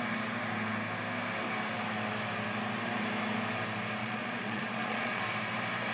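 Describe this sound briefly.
Lamborghini RS 175 tractor running under load while driving front and side Pöttinger disc mowers through standing grass.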